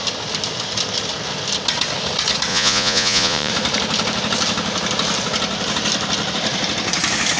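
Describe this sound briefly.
Drum concrete mixer running steadily, with crushed stone clattering as it is tipped in and scattered knocks and rattles of the machinery. People's voices are heard over it.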